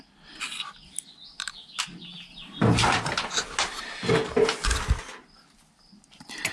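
Light clicks and rustling from small metal injector parts and tools being handled on a cloth-covered bench, including a pair of flat tweezers being picked up. The handling is loudest about three to five seconds in.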